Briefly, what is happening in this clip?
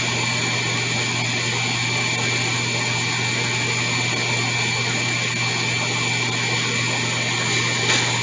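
Steady low electrical hum with a faint constant high whine, unchanging throughout: the background drone of running bench equipment.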